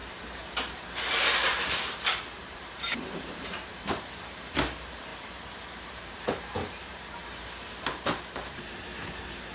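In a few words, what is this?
water tap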